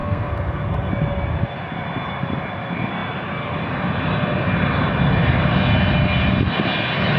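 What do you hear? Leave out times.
Jet airliners on landing approach.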